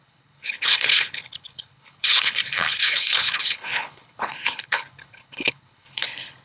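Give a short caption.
Paper rustling and scraping as a page of a hardcover picture book is turned, in several short bursts.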